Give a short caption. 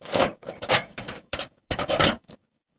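A rotary potentiometer being worked into a hole in a thin tinplate oil tin by hand: a dozen or so irregular short clicks, scrapes and light metallic rattles.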